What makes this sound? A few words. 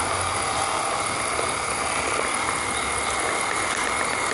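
chicken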